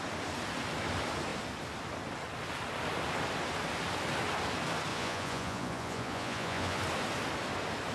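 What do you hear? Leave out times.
Ocean surf breaking on the shore.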